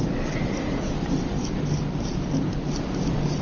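Potter's knife scoring leather-hard grogged porcelain clay: a quick run of faint scratches, several strokes a second, roughening the seam so it can be joined with slip.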